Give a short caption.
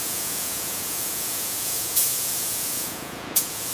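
Angle grinder cutting steel plate, a steady grinding noise with a low hum.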